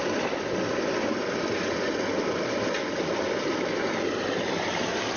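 A creek's flowing water, a steady, unbroken rush.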